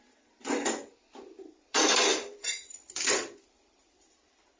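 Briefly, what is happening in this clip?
Steel kitchen utensils clanking against steel pans and plates: about five separate clatters.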